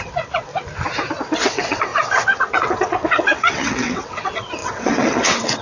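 A flock of chickens clucking faintly, many short repeated clucks overlapping, busiest in the middle.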